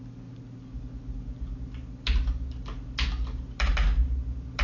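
Keystrokes on a computer keyboard: quiet for about two seconds, then a handful of separate key presses, two or three a second, as a short search is typed.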